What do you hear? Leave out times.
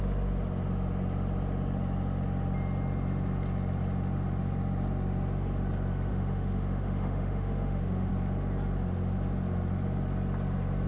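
John Deere 17G mini excavator's diesel engine running steadily, heard from the operator's seat as the machine digs a trench.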